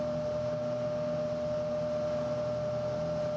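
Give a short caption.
A light propeller aircraft's engine running at a steady speed, heard from inside the cabin. A strong constant hum sits over a lower engine note.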